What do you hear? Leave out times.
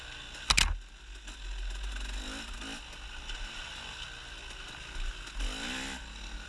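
Dirt bike engine revving up and dropping back again and again as it is ridden along a rough trail, with a few sharp clunks and wind rumble on the microphone.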